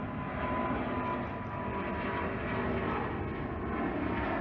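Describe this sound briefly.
Jet engines of an Air Belgium Airbus A330 climbing out after takeoff, a steady engine noise with a whine that slowly drops in pitch.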